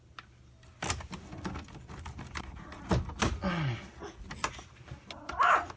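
A few clicks and then two sharp metal knocks in quick succession from the heavy-duty coil spring and its fittings inside a centrifugal casting machine as the spring is let go. A dog barks once near the end.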